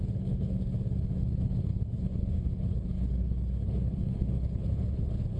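Piper PA-28's piston engine and propeller running steadily, a low drone heard from inside the cabin, as the plane rolls out along the runway after touchdown.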